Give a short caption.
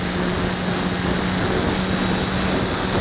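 Electric motor and propeller of a Super Cub S RC plane running steadily in flight, heard close up from an on-board camera, a steady drone whose pitch shifts slightly a couple of times. Wind noise over the microphone runs underneath.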